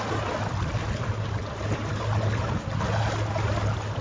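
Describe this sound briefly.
Wind rushing over the microphone by the harbour water.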